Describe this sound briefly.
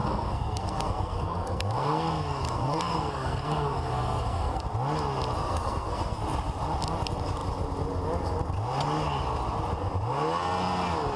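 Ski-Doo snowmobile engine being ridden along a snowy trail, revving up and down over and over.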